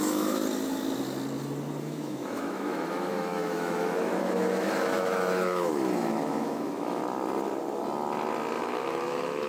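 A motor running with a steady pitched note that falls sharply about five and a half seconds in, then climbs back and holds.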